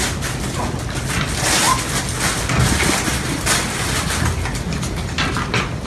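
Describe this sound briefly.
Maltese puppies moving about on a fabric pad and floor: scattered soft rustles and light taps of small paws.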